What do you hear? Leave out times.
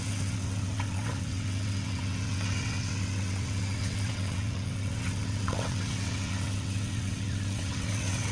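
Small single-cylinder four-stroke 139F petrol engine of a portable power sprayer, running steadily at constant speed to drive the spray pump.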